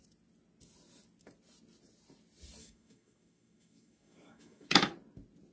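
Die-cut paper pieces and cardstock handled on a tabletop: faint rustles and light taps, with one short, sharp paper rustle about four and a half seconds in.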